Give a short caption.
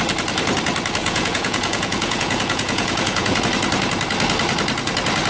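Small wooden boat's engine running under way with a rapid, even chugging beat.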